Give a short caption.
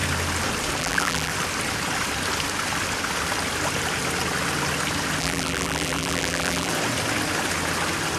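Steady running-water sound like a trickling stream.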